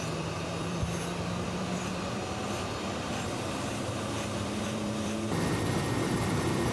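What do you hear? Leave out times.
Military transport helicopter.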